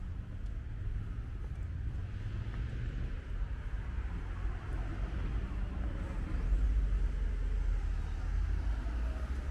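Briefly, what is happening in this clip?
City street traffic.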